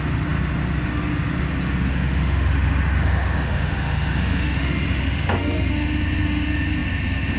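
Kobelco SK200 excavator's diesel engine running steadily, with two sharp metallic knocks about two seconds apart past the middle.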